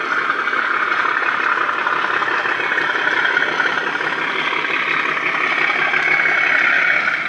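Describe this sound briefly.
Class 37 diesel engine sound from a Loksound 4 DCC sound decoder, played through a small EM1 speaker in the fuel tanks of a Bachmann OO-gauge model. The engine runs steadily and sounds thin, without deep bass.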